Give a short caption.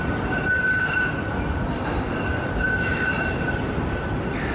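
Steady low rumble of city traffic.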